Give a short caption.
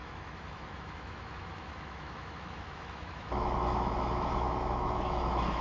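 Tractor engines running steadily while pulling ploughs, heard as a run of separate takes, each with its own steady engine note.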